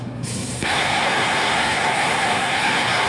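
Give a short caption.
Handheld gas torch burning with a steady loud hiss while it heats a copper cable lug for soldering.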